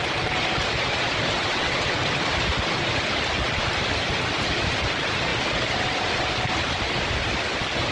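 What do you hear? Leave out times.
Heavy rain pouring steadily, a dense, even hiss.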